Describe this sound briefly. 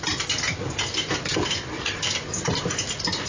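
Sugar syrup boiling in a stainless steel pot, with irregular sharp clicks and knocks of metal against the pot.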